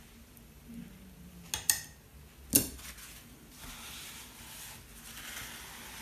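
A few light clicks of handling, then the soft rustle of a folded paper tissue dabbing excess water from the edges of a wet watercolour sheet.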